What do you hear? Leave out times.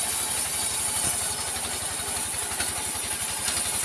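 Diesel engine running steadily to drive a sawmill band saw as it cuts through a log.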